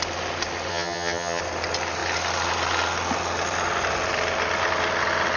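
Car engine idling while its spin-on oil filter is struck about six times in quick succession to knock a hole in it, then pressurised engine oil gushing out of the hole into a plastic bucket, splashing steadily as the oil pump keeps it flowing.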